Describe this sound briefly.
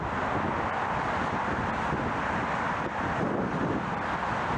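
Steady rushing roar of distant jet engines from airliners on the runway, mixed with road traffic noise, with no single event standing out.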